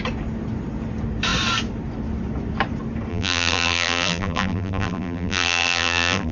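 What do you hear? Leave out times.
DeWalt cordless drill fitted with a cut-down Allen-key bit, running bolts into the wooden rails of a loom frame.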